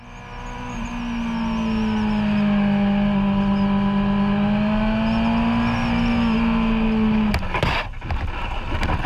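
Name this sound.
motorcycle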